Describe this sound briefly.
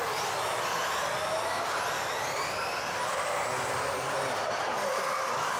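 Several 1:10 electric RC off-road buggies racing: their motors whine, many pitches rising and falling with the throttle and overlapping each other, over the hiss of tyres on the hall floor.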